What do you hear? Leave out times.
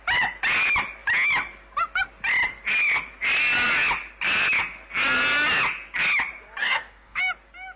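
Chimpanzee screeches and hoots, overdriven to harsh distortion.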